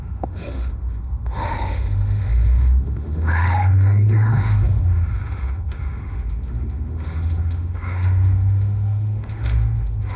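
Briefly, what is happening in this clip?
A man breathing hard and gasping with effort in several heavy breaths while lowering and positioning a heavy engine by hand, over a steady low rumble.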